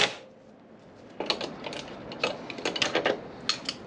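A short, loud burst of noise right at the start, then from about a second and a half in a quick run of light metallic clicks and clinks: a spanner and metal parts knocking on a coilover shock absorber's top mount.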